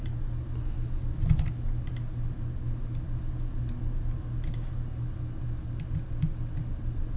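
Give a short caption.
Computer keyboard keys clicking now and then.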